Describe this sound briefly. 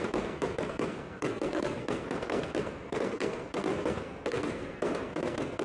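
A fireworks barrage: rapid, overlapping bangs and crackling with no break, starting suddenly and staying loud throughout.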